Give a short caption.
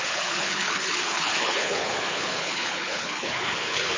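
Hornby OO gauge BR Standard 9F model locomotive running round the track: a steady whirr of its electric motor with the rumble of wheels on the rails.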